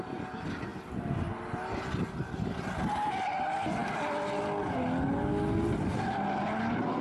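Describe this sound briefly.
Drift car sliding sideways: engine revving hard and tyres squealing, the pitch wavering up and down as the throttle is worked through the slide.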